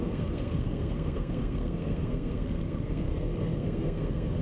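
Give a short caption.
Cabin noise inside an Audi TT RS Plus Roadster accelerating at high speed. The turbocharged 2.5-litre five-cylinder engine's note climbs slowly in pitch under loud, steady wind and road noise.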